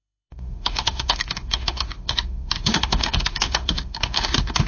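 Keyboard typing, a quick irregular run of key clicks that starts about half a second in, laid over text being typed out letter by letter.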